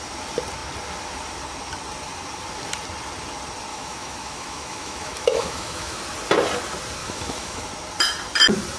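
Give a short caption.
Steel bowls, spoon and idli rings clinking and scraping as idli batter is spooned into the metal rings on the steamer plate.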